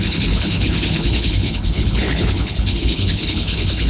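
Graphite pencil, held on its side, shading on toothy printmaking paper: a faint scratch, scratch of the lead rubbing across the paper.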